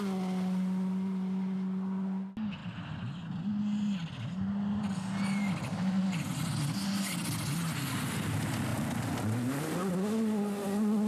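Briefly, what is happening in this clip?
1.6-litre turbocharged four-cylinder R5 rally cars at full throttle on gravel, engines climbing in revs and dropping back on each gear change as they pass, in several clips one after another.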